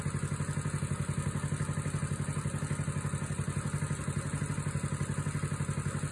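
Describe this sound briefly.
Small air-cooled engine of a walk-behind two-wheel tractor running steadily at idle, warming up after a cold start.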